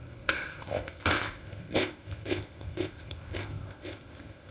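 A person bites into a dry chunk of edible clay and chews it. Two loud crunches come about half a second and just over a second in, then smaller chewing crunches follow about twice a second.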